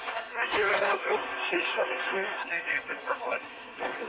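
Railroad scanner radio transmission: a voice coming through a narrow, tinny radio receiver, with a brief burst of noise about a second in.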